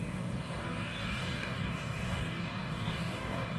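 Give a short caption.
Combine harvester running steadily while cutting standing grain: a constant engine drone with steady higher tones from the machinery.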